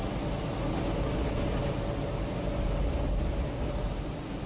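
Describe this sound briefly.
Cabin noise inside a MAN Lion's City 12C EfficientHybrid city bus under way: a steady low diesel-engine drone and road rumble. It eases off and picks up again several times.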